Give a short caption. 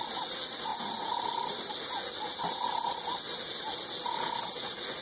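Steady, high-pitched insect chorus of bush crickets or cicadas.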